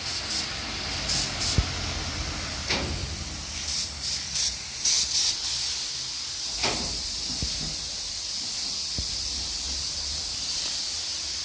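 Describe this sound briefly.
Compressed air hissing through a gravity-feed spray gun as it sprays clear varnish onto a headlight lens.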